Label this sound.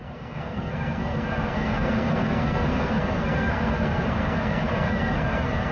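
ship engine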